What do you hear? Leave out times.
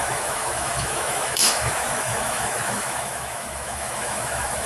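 Steady faint room hiss with a few sharp clicks, three of them clearly loudest, as small nail-stamping tools (metal stamping plate, stamper, polish bottle) are handled and set down on a table.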